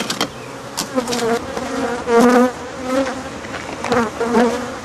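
Africanized honey bees buzzing in flight around the microphone, each pass a short buzz that swells and bends in pitch; the loudest comes about halfway through. The bees are stirred up by their nest being cut out of the eave.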